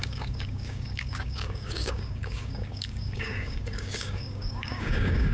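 Close-miked chewing of a mouthful of beef laab, with many small wet mouth clicks and one louder burst near the end.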